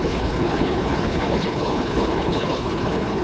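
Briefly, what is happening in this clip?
R68A subway train running past the station platform.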